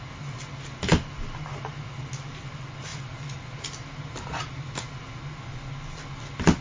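Glossy chrome trading cards being handled and flipped through: light slides and clicks of card stock, with two sharper card taps, about a second in and near the end. A faint low hum runs underneath.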